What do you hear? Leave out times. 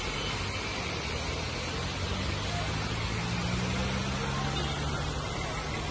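Steady rushing noise with a vehicle engine running underneath.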